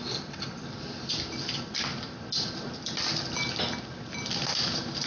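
Boiled blue crab shell being cracked and picked apart by hand: a scattered series of sharp cracks and clicks.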